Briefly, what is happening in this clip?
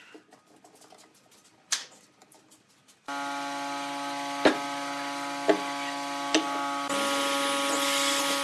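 Workshop handling noise.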